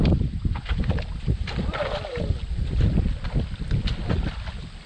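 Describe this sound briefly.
Water splashing and sticks and mud being pulled and knocked about as a beaver dam is torn apart by hand, over a heavy low rumble, with many short irregular knocks and splashes.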